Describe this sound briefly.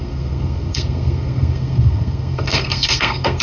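Sharp clicks and taps of small scissors and plastic lipstick tubes being handled: a single click.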